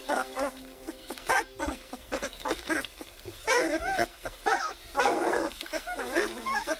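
19-day-old Weimaraner puppies whimpering and squeaking: many short, high whines that rise and fall, with a rougher grumbling call about five seconds in.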